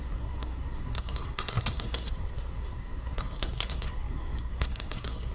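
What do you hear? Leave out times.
Computer keyboard typing in quick runs of keystrokes with short pauses between runs, over a faint steady low hum.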